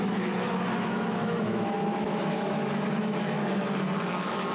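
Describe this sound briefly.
A pack of front-wheel-drive compact race cars racing on a dirt oval: many engines running at once in a steady, loud blend of overlapping engine notes that waver in pitch as the cars pass.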